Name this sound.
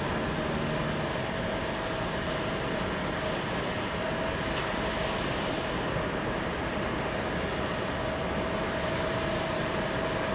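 jet engine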